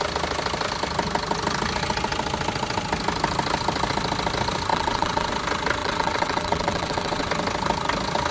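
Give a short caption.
Renault Master van engine running steadily at idle with an even, rapid pulse. It has a misfire fault, logged as DF065, that four new injectors have not cured, and the owner does not know the cause.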